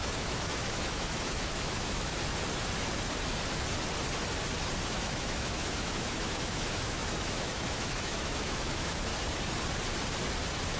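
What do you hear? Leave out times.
Steady pink noise, a soft even static like a radio not tuned to a station, holding the same level throughout.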